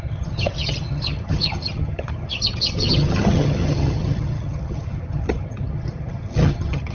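Small songbirds at a feeder chirping in short high calls, in two clusters in the first half. About six and a half seconds in there is a brief flutter of wings and a thump as a blue tit lands on the wooden feeder tray.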